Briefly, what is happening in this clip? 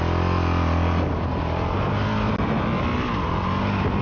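Honda CRF450RL dual-sport motorcycle's single-cylinder four-stroke engine running under way.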